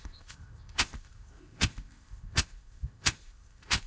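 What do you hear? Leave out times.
A hand grass slasher's metal blade swung again and again through tall grass.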